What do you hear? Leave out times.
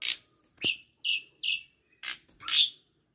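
Pied starling calling and singing close by. It starts with short repeated chirps.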